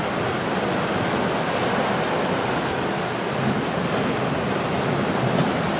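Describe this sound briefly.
Heavy ocean surf washing over a rocky shore after a storm: a steady noise that swells and eases.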